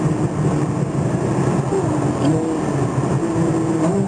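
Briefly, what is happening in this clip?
Ferrari sports car engine heard from inside the cabin, revving up through the gears.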